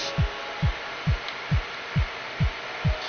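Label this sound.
thumping beat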